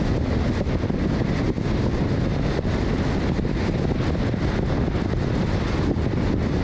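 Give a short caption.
Steady road and wind noise of a car driving at highway speed, with wind rumbling on the microphone.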